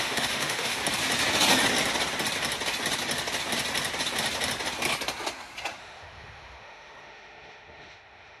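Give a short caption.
A WAP7 electric locomotive sounding its horn in three blasts.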